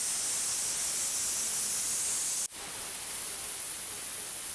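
Pressure cooker whistle venting steam: a loud, steady hiss, broken for an instant about two and a half seconds in. The whistle is the sign that the cooker has come up to pressure.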